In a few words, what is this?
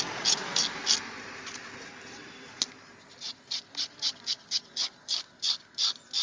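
fish scaler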